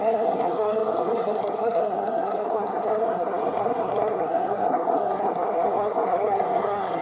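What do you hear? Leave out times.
Radio-controlled model truck running: a steady mechanical whirr of motor and gears.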